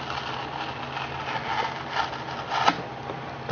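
A hobby knife blade cutting through a foam wing: an uneven scratchy rasp that swells and fades with the strokes of the blade, with a sharp click about two and a half seconds in.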